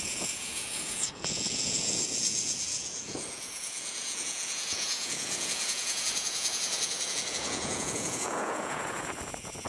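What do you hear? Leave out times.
Zipline trolley's pulleys running along the steel cable at speed.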